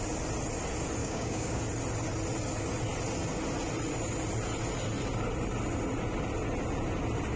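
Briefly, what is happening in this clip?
Interior running noise of an MTR M-Train (Metro-Cammell electric multiple unit) under way: a loud, steady rumble of wheels on track and the car's running gear.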